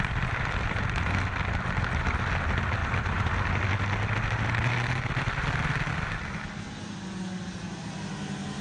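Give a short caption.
Kart engine running, its pitch slowly rising and falling.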